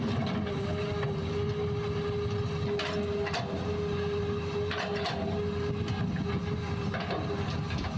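Hitachi hydraulic excavator's diesel engine running hard with a steady whine. The bucket digs through rocky earth with several clunks and scrapes of rock against steel.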